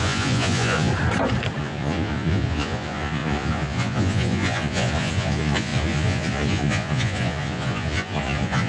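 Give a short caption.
Wind buffeting the microphone aboard a sailing boat under way: a steady rushing with a low rumble and brief gusty thumps.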